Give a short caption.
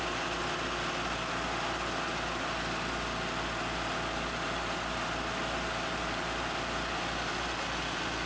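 Small Harbor Freight gas engine running steadily to drive a homemade shaking topsoil screener, mixed with the running engine of a compact tractor whose front loader is dumping dirt onto the screen. A steady, unbroken engine sound with a low pulsing underneath.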